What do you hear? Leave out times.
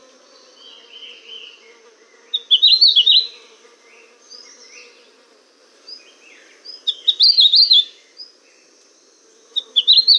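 Small songbirds chirping.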